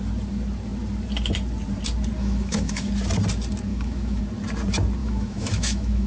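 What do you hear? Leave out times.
Kitten digging and scratching in cat litter in a plastic litter box: scattered short gritty scratches and clicks.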